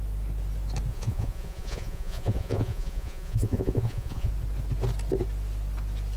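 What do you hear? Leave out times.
One-handed plastic bar clamps being squeezed onto wooden boards.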